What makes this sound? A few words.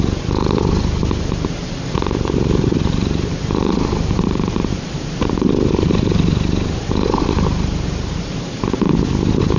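cat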